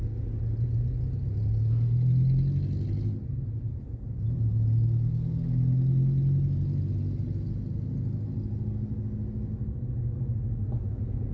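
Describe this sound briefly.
Car engine and road rumble while driving in traffic, the engine note rising several times as the car picks up speed.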